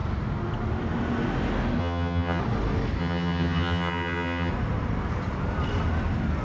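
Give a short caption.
City street traffic: a steady rumble of engines, with vehicle horns honking repeatedly in short toots throughout.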